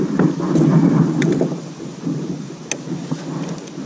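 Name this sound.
fishing reel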